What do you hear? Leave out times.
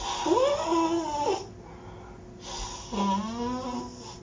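A man weeping into his hands.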